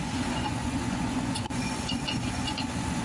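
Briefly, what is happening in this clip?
A few sharp metallic clinks of a steel combination spanner on a suspension bolt as it is turned.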